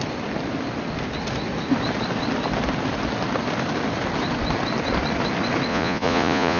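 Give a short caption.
Outdoor ambience.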